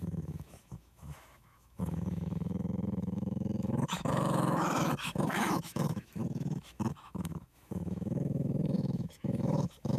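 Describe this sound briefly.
Small dog growling in repeated low, rumbling bursts while it guards a sock held in its mouth.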